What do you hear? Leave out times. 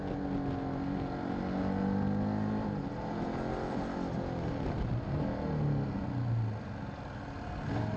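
KTM V-twin motorcycle engine running hard along winding road, its pitch rising and falling over and over as the rider accelerates out of bends and backs off into them.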